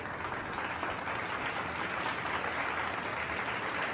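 Audience of children applauding, a steady even clapping.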